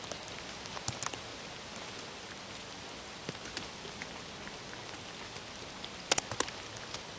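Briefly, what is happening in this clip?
Steady patter of wet snow and meltwater dripping through snow-laden trees during a nor'easter, with scattered sharp ticks and taps.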